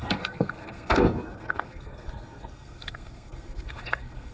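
Small clicks and knocks from handling a freshly caught crappie and its line, with one louder thump about a second in.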